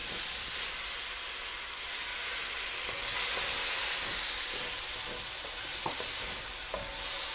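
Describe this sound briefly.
Sliced mushrooms sizzling steadily in a lightly oiled pan as a wooden spoon stirs them, with a few light clicks of the spoon against the pan.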